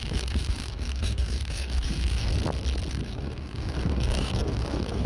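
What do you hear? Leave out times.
Wind buffeting the microphone of a moving bicycle, a steady low rumble, with tyre noise and scattered light knocks and rattles as the bike rolls over sidewalk joints.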